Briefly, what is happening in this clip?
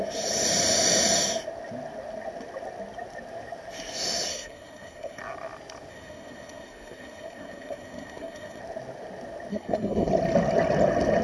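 Scuba diver breathing through a regulator underwater.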